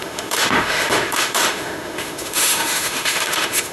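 Cardstock album pages and flaps being handled: a handful of quick sharp clicks and taps in the first second and a half, then soft paper rustling.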